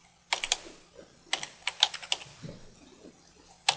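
Computer keyboard typing, faint quick keystrokes in short bursts with gaps between them.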